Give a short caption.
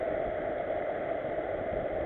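Steady rushing noise of a mountain bike ridden along a paved path: wind over the bike-mounted camera's microphone and tyres rolling on tarmac.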